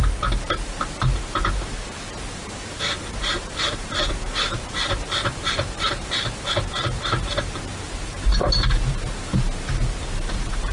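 Ratchet wrench clicking in a run of quick, even strokes while tightening a 10 mm plastic nut, with scattered knocks from handling and a louder thump about eight and a half seconds in.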